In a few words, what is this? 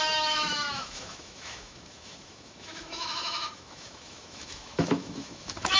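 lamb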